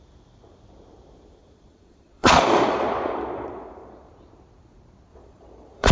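Two gunshots about three and a half seconds apart, the second near the end. Each one rings out with a long echo that fades over about a second and a half.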